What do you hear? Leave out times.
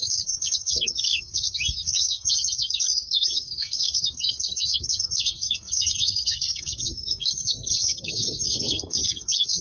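A flock of saffron finches chirping, many high calls overlapping in a dense, unbroken chatter.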